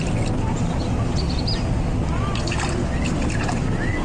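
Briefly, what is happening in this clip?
A hand net being drawn through shallow pond water, with faint swishing and sloshing, under a steady low outdoor hum.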